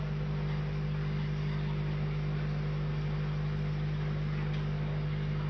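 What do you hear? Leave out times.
Steady low machine hum made of several constant tones, with a few sharp single clicks.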